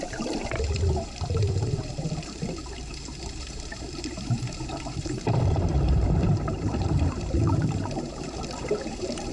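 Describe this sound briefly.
Muffled underwater sound of water rushing and bubbling as freedivers swim and breathe out bubbles, coming in uneven surges with louder gurgling bursts.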